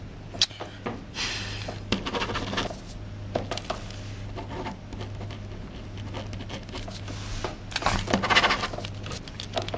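Sheets of printer paper being handled on a tabletop: a sharp tap, then two spells of rustling and sliding as pages are moved and laid down, one about a second in and a louder one about seven and a half seconds in, over a steady low hum.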